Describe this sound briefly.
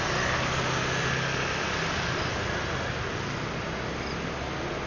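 Street traffic of cars and motorbikes running by close at hand.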